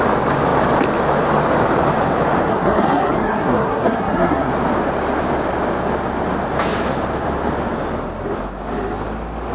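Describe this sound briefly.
City street traffic: vehicle engines running and passing, a steady low hum of motors with road noise and occasional clicks.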